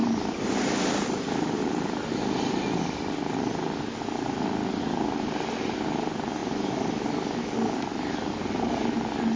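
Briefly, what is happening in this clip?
A mother cat and her nursing kittens purring steadily.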